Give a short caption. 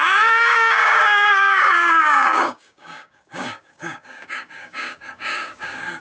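A man's voice letting out one long, drawn-out mock death cry for a puppet being stabbed. The pitch climbs sharply.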